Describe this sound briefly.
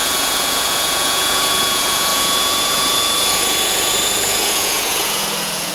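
Electric motors and spinning rotor blades of an Esky Honey Bee CP2 collective-pitch RC helicopter, a steady high whine.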